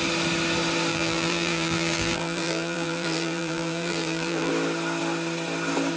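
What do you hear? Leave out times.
Electric woodworking machines running with a steady motor hum while cutting and shaping wood.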